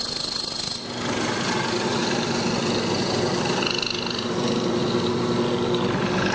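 Drill press running with a hollow-chisel mortising attachment, the auger turning inside the square chisel as it is fed into the wood to cut a mortise. About a second in, a high whine drops out and a rougher, steady cutting sound takes over.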